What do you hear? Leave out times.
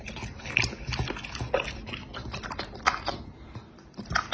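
Dog chewing and smacking its lips on soft cooked meat, wet irregular clicks and slurps.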